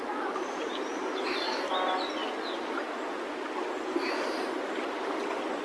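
River water splashing and rushing at the surface right around a camera carried by a swimmer drifting down a fast-flowing river, a steady watery hiss, sped up to double speed. A few short high chirps sound over it in the first half.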